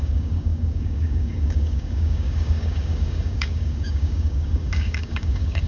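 Steady low rumble, with a few short light clicks about halfway through and again near the end.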